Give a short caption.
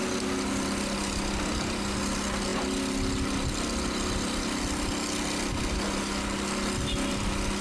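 Kobelco SK200 hydraulic excavator's diesel engine running steadily as it digs and swings.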